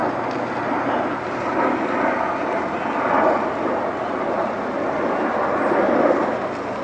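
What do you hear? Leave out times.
Diesel engines of the crab boat Fierce Allegiance running with a low, steady hum, mixed with people talking nearby.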